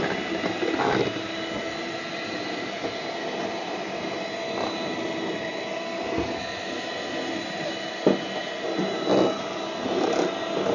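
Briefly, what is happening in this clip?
Electric hand mixer on its stand running steadily, its beaters whirring through batter in a stainless steel bowl, with a few knocks now and then.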